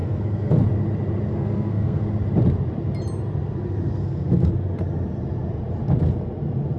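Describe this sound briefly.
Engine and road noise of a moving car, heard inside its cabin: a steady low hum.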